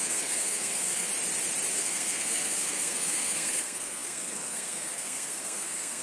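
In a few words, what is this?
waterfall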